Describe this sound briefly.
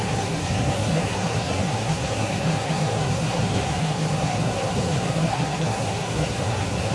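Deutz-Fahr 9340TTV tractor's 7.8-liter Deutz diesel engine working steadily under load as it pushes corn silage with a dozer blade, heard from inside the cab.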